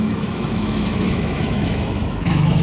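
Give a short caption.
Motorcycle engine running on the road, a steady low hum that grows slowly louder.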